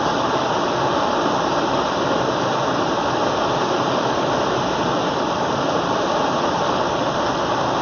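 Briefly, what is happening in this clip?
Creek water rushing steadily through a gap pulled open in a beaver dam.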